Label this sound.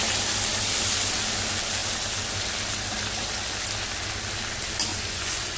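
sizzling pan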